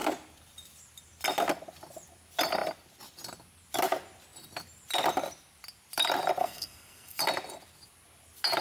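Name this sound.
bricks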